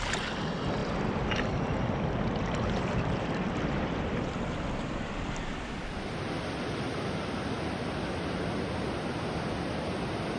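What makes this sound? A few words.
ocean waves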